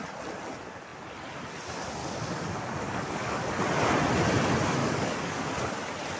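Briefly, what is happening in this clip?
Small sea waves washing onto the shore, with a light wind.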